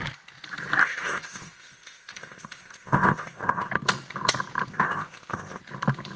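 Hurried footsteps crunching and rustling through dry leaf litter, with gear rattling, as a paintball player moves fast through woodland; two sharp cracks come close together about three and a half seconds in.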